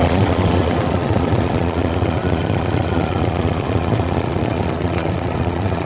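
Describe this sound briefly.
Steady drone of a running engine.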